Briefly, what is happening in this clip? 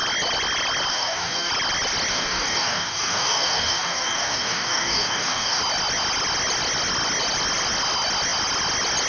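A loud, steady high-pitched whine over a hiss, unchanging throughout.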